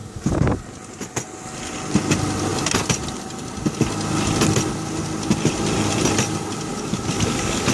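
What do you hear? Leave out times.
Home-built electric rail kart running on its two 500 W electric motors.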